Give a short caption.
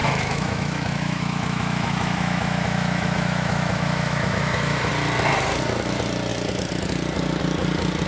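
Gas engine of a pressure washer running steadily, with the hiss of the high-pressure water jet striking concrete.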